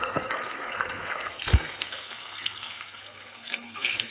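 Chowmein vadas deep-frying in hot oil in an aluminium kadai, a steady sizzling hiss with crackle. A single knock comes about one and a half seconds in.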